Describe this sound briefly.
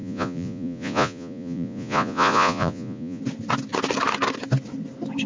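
Teaspoon spooning filling into hollowed-out cupcakes.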